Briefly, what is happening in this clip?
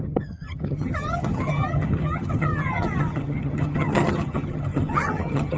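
A child's voice making wordless sliding calls and hums, ending in one long falling tone, over a low wind rumble on the microphone.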